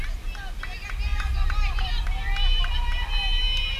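Distant high-pitched voices of young players calling out and chattering across a softball field, several overlapping, with a steady low rumble underneath.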